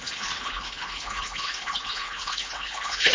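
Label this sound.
water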